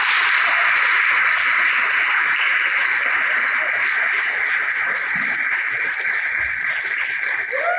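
Audience applauding, a dense, steady crowd clapping that eases slightly toward the end.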